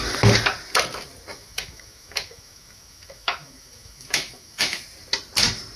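Scattered light clicks and knocks from someone moving through a carpeted room with a handheld camera: footsteps and handling noise. There is a heavier thump about half a second in, sparse single ticks through the middle, and quicker clicks near the end.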